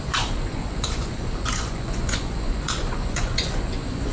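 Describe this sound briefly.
A person eating by hand.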